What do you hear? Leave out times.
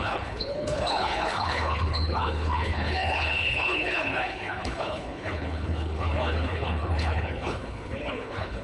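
Rubber dodgeballs being thrown and smacking off the wooden gym floor and walls again and again, amid players' shouts and chatter echoing in a large hall.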